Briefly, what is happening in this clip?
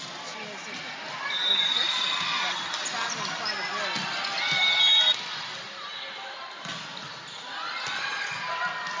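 Indoor volleyball game sound in a large gym: players and spectators calling and shouting, with sharp smacks of the ball being hit.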